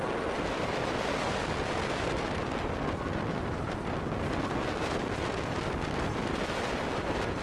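Wind buffeting the microphone over the steady rush of water along a Hunter 27 sailboat's hull as it sails heeled over through choppy water. The noise is loud and constant.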